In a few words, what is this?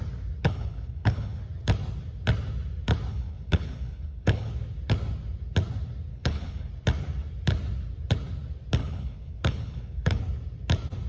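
basketball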